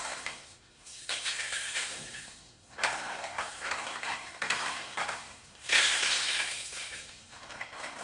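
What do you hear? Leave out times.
Small plastic toy blocks clattering and rattling against each other as a hand rummages through them and lifts them out of a plastic bag, in dense runs with short pauses.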